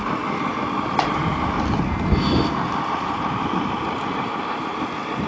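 Radio-controlled scale model truck driving slowly, a steady mechanical hum with a sharp click a little over half a second in and a brief high beep near the middle.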